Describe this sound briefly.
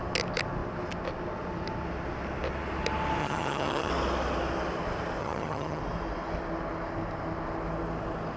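Road and traffic noise heard from a moving bicycle: a steady rumble of passing vehicles and riding noise, broken by frequent sharp clicks and knocks.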